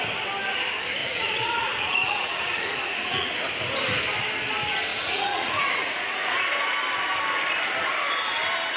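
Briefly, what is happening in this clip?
Game sound on a basketball court: a basketball bouncing on the hardwood floor now and then, amid a steady hubbub of players' and spectators' voices echoing in a large gym.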